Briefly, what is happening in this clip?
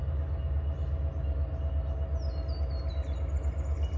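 Steady low vehicle rumble that holds even throughout, with a faint high whine and a few short, high, falling chirps over it.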